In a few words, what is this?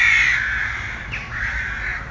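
crow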